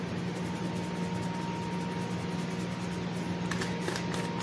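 Steady low electrical hum with a thin high whine, the background of a home kitchen. Near the end come a few faint, short scratchy sounds as a hand handles raw chicken strips on a wooden cutting board after seasoning them.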